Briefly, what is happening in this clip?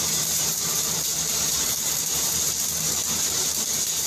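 Stick (shielded metal arc) welding arc crackling and hissing steadily during an overhead weld, over a steady low hum.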